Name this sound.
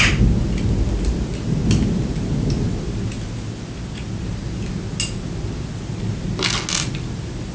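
Lego bricks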